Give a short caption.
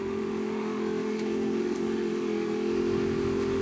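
Sports motorcycle engine running at steady low revs, growing a little louder as the bike rolls up close.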